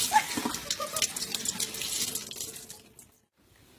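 Kitchen-sink tap running, with water splashing over a small dog being washed in the sink. It cuts off suddenly about three seconds in.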